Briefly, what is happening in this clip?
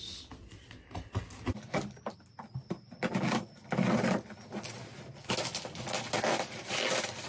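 Packing tape being ripped and peeled off a cardboard shipping box, with the cardboard scraping and rustling as the box is opened, in irregular bursts with a few louder rips.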